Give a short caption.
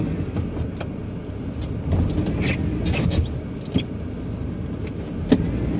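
Car engine running, heard from inside the cabin, with scattered clicks and knocks.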